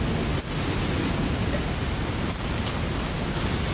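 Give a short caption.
Forest ambience.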